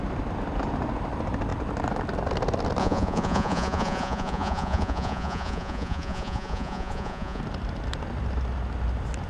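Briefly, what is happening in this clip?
Steady outdoor city background noise with a heavy low rumble, like distant traffic.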